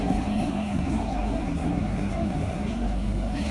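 Siemens C651 metro train running between stations, heard from inside the carriage: a steady low rumble with a traction-motor whine that slowly falls in pitch.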